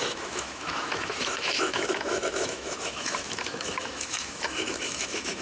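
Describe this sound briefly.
Knife cutting and scraping meat away from a deer's rib cage: irregular small clicks and wet tearing of flesh, with no steady rhythm.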